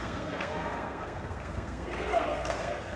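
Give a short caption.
Ice hockey rink during play.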